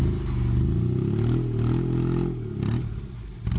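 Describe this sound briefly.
Engine of a modified Fiat 500 off-road crawler running at low revs as it crawls over rough ground.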